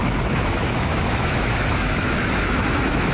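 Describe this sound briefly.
Car engine and wind noise at track speed: a loud, steady rush with little clear engine pitch, as heavy wind buffets the on-board microphone.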